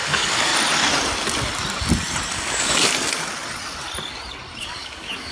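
1/10-scale electric RC buggies with Tamiya Sport Tuned brushed motors racing on a dirt track: motor whine and tyre noise on the dirt, with a sharp knock about three seconds in and a softer thump just before it.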